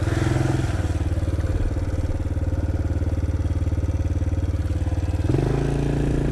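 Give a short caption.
Yamaha Raptor 700R quad's single-cylinder engine running under way. Its note rises and falls in several steps as the rider works the throttle and gears.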